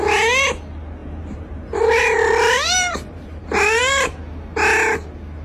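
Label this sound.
cat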